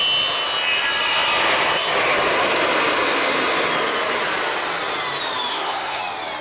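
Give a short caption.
Bosch drop saw (mitre saw) cutting through 90 mm PVC stormwater pipe, with a loud, steady blade-and-motor noise.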